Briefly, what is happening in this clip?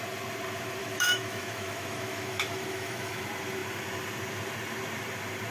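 Steady kitchen fan hum over a pot of soup boiling on a gas stove.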